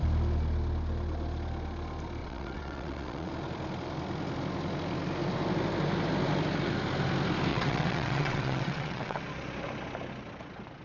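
Hyundai Galloper SUV driving slowly up a dirt track, its engine running with tyre noise on the dirt. It grows louder as it approaches, is loudest as it passes close by and then eases off.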